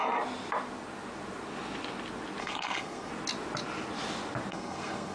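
Metal parts of a chrome basin mixer tap being handled: a loud short clatter at the start and a sharp click just after, then a few light metal clicks and taps as a tool is fitted into the tap body.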